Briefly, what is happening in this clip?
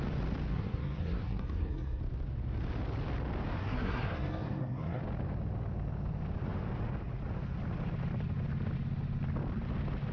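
Triumph Street Cup's 900 cc parallel-twin engine running steadily on the move, heard from the bike with wind rushing over the microphone.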